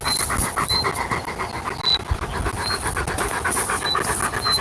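German Shepherd dog panting, faint and quick. A short high peep repeats about once a second behind it.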